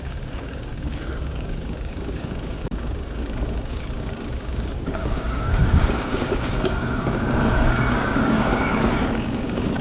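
Electric mountain bike ridden over a dirt trail: rumble of wind and tyres with frequent clicks and rattles over rough ground. A motor whine comes in about halfway and fades a few seconds later.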